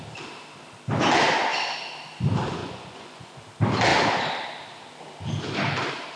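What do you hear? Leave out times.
Squash rally.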